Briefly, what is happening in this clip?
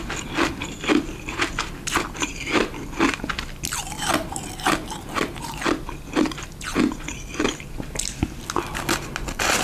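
A person biting and chewing chunks of compacted powdery ice close to the microphone: many quick, sharp crunches in an uneven run, one after another.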